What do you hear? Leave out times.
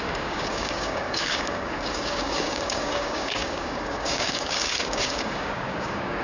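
Dry leaves and plant foliage rustling and crackling, with a few light knocks, as potted plants in plastic pots are handled and set down on leaf-strewn ground.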